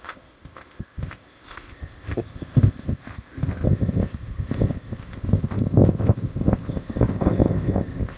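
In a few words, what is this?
footsteps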